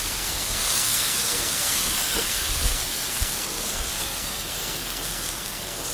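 Steady high hiss of open-air ambience, wind rustling through dry reeds, with a faint low bump at the very start.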